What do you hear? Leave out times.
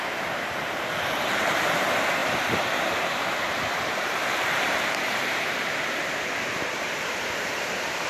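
Small sea waves breaking and washing up a sandy beach.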